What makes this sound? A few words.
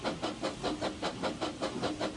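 train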